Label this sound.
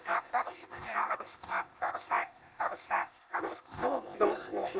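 dog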